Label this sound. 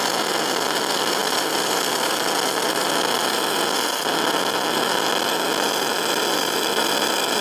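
welder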